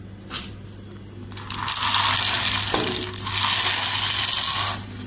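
Dry soya chunks poured by hand into a steel pot of boiling water: a bright rattling rush in two spells, with a short click about half a second in.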